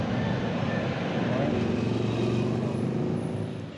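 Roadside traffic, passing motor vehicle engines, running steadily; it swells a little in the middle and fades near the end.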